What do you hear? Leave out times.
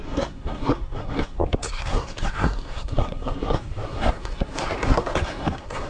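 Close-miked crunching and chewing of mouthfuls of freezer frost ice: a dense, unbroken run of crisp crunches.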